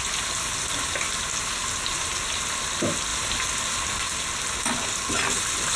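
Sliced onions sizzling steadily as they fry in hot oil in a pan, with a spoon stirring and scraping against the pan a few times.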